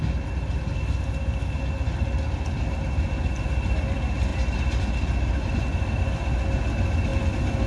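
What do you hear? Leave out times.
Heritage diesel locomotive running, a steady low rumble with a steady high whine, slowly growing louder.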